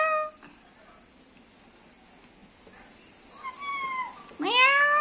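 Black-capped lory mimicking a cat's meow. There is a loud meow that rises and then holds for under a second at the start. About three and a half seconds in comes a softer falling note, followed by a second loud, rising meow.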